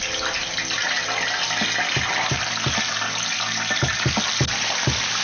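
Small coated mojarras being fried in hot oil in a cast-iron pan: the oil sizzles loudly and steadily from the moment the first fish goes in, with scattered pops and crackles throughout.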